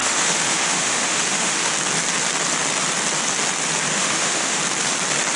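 Steady rain falling on open ground and vegetation, an even hiss with no breaks.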